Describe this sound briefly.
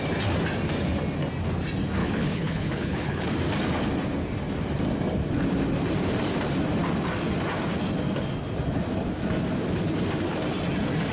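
A train rolling past at a steady pace, loud and continuous, with steel wheels clicking irregularly over the rail joints.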